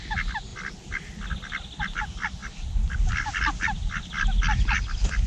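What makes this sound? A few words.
duck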